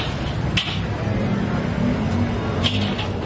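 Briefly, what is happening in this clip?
Street background noise.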